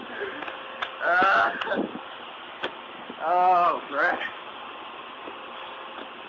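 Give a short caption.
Scattered indistinct shouts and calls from people's voices over a steady background hiss.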